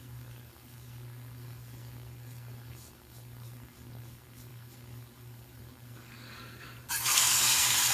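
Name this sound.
water tap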